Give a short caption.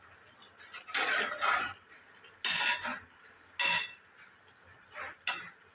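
A slotted steel spatula stirring thick curry in a large metal kadai, scraping and knocking against the pot in about five separate bursts of clatter.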